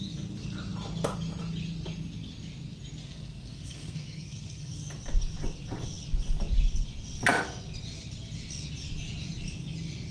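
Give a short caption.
Sharp metal clinks and knocks from a scooter's final-drive gearbox as gears and a shaft are fitted by hand into the open case.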